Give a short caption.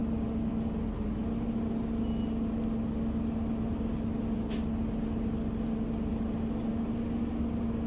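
Scania Omnicity diesel bus idling, heard from inside the cabin, with its engine cooling fan running loud: a steady drone over a low engine rumble.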